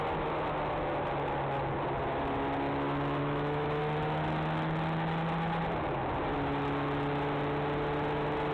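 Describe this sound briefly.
A vehicle's engine running under way, heard through loud wind and road noise on the camera's microphone.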